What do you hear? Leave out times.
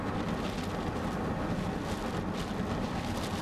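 Rain pelting the windshield and roof of a moving car: a steady, dense patter of drops over a constant low road and engine noise.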